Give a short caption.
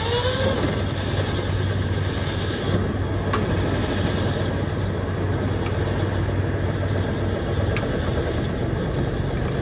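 Dryer vent cleaning equipment running in an exterior dryer vent: a steady rushing machine noise with a low hum, and a whine that rises and falls in pitch as lint blows out of the vent.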